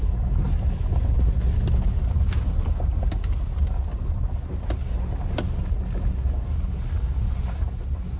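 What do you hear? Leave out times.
Inside a vehicle's cabin on a dirt and gravel road: a steady low rumble of engine and tyres, with a few sharp clicks scattered through it.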